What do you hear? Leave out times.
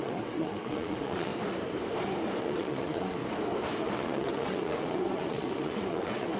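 Hankyu Railway electric commuter train running past close along a station platform: wheels clicking steadily over rail joints under a continuous motor hum.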